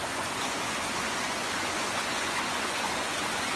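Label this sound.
river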